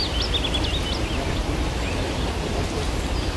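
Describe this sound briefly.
Small birds chirping in short high calls.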